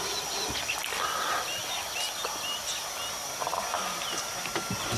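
Short, high, bird-like chirps repeating every half second or so, with a few sharp clicks among them.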